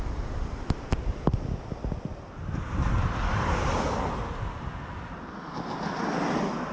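Wind rumbling on the microphone of a moving bicycle, with a few sharp clicks about half a second in. A passing car's tyre noise swells and fades from about two and a half to four seconds in, and a second swell of road noise comes near seven seconds, about when the wind rumble drops away.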